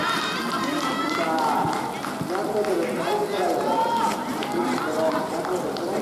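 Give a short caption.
Players and spectators shouting and calling out during an open-field rugby break.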